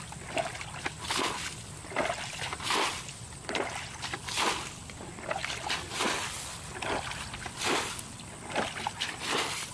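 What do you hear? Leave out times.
Water being bailed out of a shallow muddy pond with a plastic bucket.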